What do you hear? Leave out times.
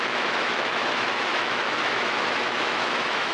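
A CB radio receiver on channel 28 hissing with steady static on the open channel between transmissions, with no signal coming in.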